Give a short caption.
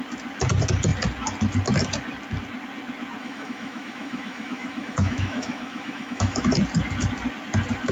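Typing on a computer keyboard in two short bursts of keystrokes, with a few single clicks between them, over a faint low steady hum.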